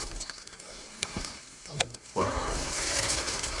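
A snakehead (haruan) being clamped with a fish lip grip and lifted from the water: a sharp click about two seconds in, then a loud, rough splashing and rustling noise for the last second and a half.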